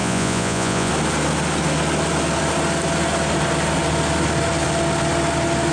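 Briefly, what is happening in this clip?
Kubota tractor's diesel engine running steadily under load as it drives a rotary tiller through flooded paddy mud.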